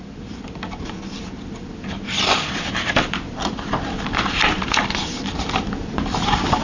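A page of a large picture book being turned and handled: paper rustling with crisp crackles and clicks, starting about two seconds in.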